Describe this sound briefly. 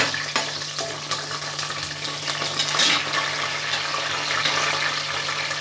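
Green chillies and curry leaves sizzling and crackling in hot oil in a pot, with a few sharper pops. A low steady hum runs underneath.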